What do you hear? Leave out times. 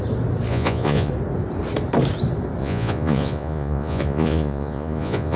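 Explosive clap push-ups on a wooden board.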